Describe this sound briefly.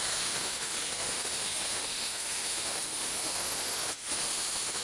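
Angle grinder with an abrasive disc grinding the edge of a thick mild steel block, a steady harsh grinding with a few brief dips as the disc eases off the metal.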